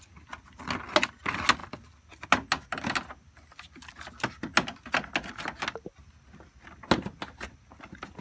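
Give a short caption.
Irregular clicks, taps and knocks of hands handling the plastic front grille and trim panel of a 2008 Subaru Impreza.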